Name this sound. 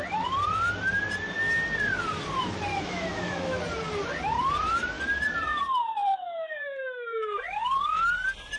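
siren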